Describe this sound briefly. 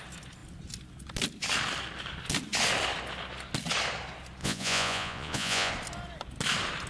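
Dense, irregular gunfire from World War II-era rifles and machine guns firing blanks in a mock battle.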